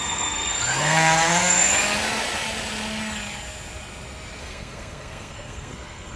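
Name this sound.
RC airplane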